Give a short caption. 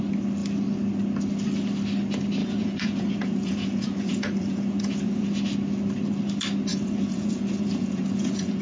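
Light kitchen handling noise as gloved hands fold spring-roll wrappers on a plate: scattered sharp taps and clinks of plate and utensils.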